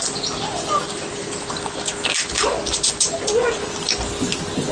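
Close-miked chewing of polao rice eaten by hand, with wet lip-smacks and mouth clicks that come thickest around the middle, over a faint steady hum.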